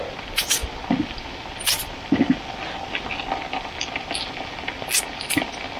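A knife slicing through a raw potato held in the hand, with scattered sharp clicks and soft knocks as the blade cuts and the round slices drop into a metal frying pan.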